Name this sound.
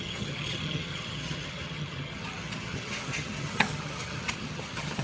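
motor hum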